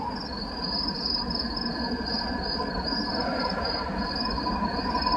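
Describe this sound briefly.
Crickets chirping in a steady pulsing chorus, with the faint hum of a distant approaching train slowly growing louder underneath.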